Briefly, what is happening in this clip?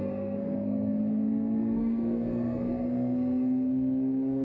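Honda Civic Type R's four-cylinder engine heard from inside the cabin, driven hard on track.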